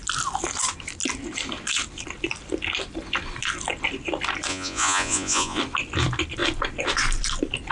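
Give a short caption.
Close-miked mouth sounds of a person eating spoonfuls of spiced yellow rice: chewing, wet smacks and clicks.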